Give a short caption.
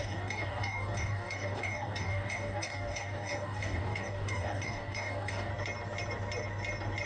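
Sugarcane juice machine running.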